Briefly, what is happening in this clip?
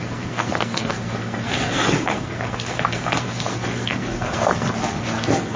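Welsh corgis licking a plate clean after a meal of saury fish: irregular wet licks, smacks and small clicks of tongue and plate. A low steady hum lies underneath.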